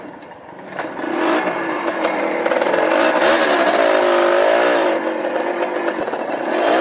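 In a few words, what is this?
dirt bike engine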